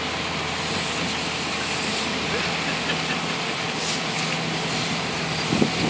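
Engine of a small fishing boat running steadily at speed as it passes, a low hum, over wind and surf noise.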